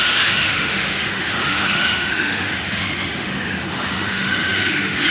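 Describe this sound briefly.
Brushless electric motor of a 6S HOBAO Hyper VT RC car, a Hobbywing XERUN 2200kv, whining as the car is driven.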